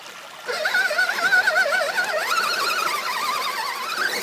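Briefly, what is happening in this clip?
Electric motor and gears of a radio-controlled scale pickup truck whining as it crawls through a shallow stream, the pitch rising and falling with the throttle, over the trickle and splash of water.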